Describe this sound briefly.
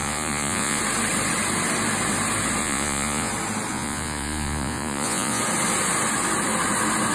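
Upright vacuum cleaner running steadily as it is pushed over carpet, sucking up fine dirt.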